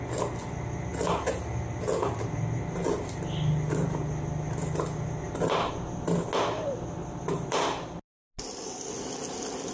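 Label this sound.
frying pan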